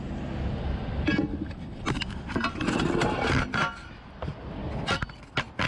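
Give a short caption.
Footsteps on asphalt with scattered knocks and clinks from a steel manhole lifting bar being carried, over a steady low rumble.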